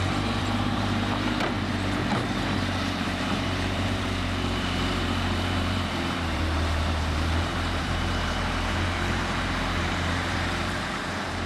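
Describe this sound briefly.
JCB 403 compact articulated wheel loader's diesel engine running, its speed shifting up and down as the machine works.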